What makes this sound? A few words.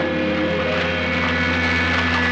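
orchestra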